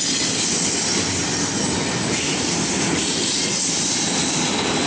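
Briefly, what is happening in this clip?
Double-stack intermodal container cars of a BNSF freight train rolling past at speed: steady loud noise of steel wheels on rail and rattling cars, with a thin high-pitched squeal at times.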